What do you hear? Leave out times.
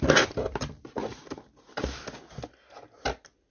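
Handling noise from a phone being moved about: an irregular run of knocks, rustles and clicks.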